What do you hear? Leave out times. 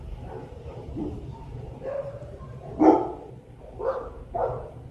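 A dog barking.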